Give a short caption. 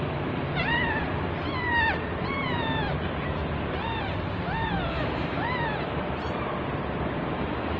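A newborn kitten mewing in a rapid series of about eight short, high-pitched calls, each rising and falling, while it is held upside down. The calls are typical neonatal distress mews. A steady hiss runs underneath.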